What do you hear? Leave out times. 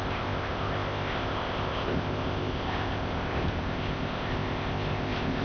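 Motorbike engine running steadily at cruising speed, with wind rushing over the microphone.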